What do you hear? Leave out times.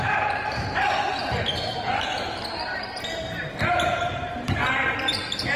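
Basketball dribbling on a hardwood gym floor during play, with players' and spectators' voices and shouts ringing around a large echoing gym.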